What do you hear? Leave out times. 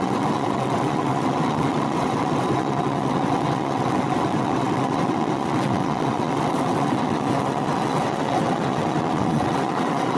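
Mack CV713 winch truck's diesel engine idling steadily, with a constant tone over the engine's running.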